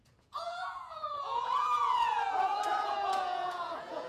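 Loud screaming by more than one voice. It starts suddenly about half a second in and holds for about three seconds, slowly falling in pitch.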